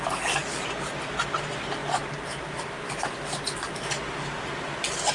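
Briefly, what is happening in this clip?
Scattered light clicks, scrapes and rustles of trading card boxes and packaging being handled and opened on a table, with a few sharper ticks.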